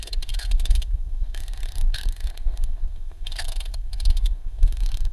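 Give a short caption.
Ratchet clicking of a large single-action trolling reel in rapid bursts with short pauses, as line goes on and off the spool while a hooked fish is played.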